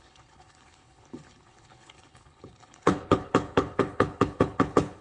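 Wooden spoon knocking against the side of a metal cooking pot: about ten quick, evenly spaced knocks with a ringing note, starting about two and a half seconds in and lasting about two seconds.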